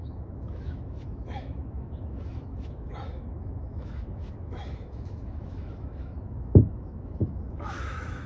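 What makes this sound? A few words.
kettlebell swings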